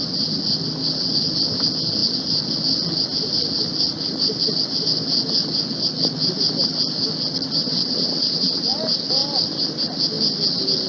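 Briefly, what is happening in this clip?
Insects chirring steadily, a high-pitched rapidly pulsing drone, over a low hum.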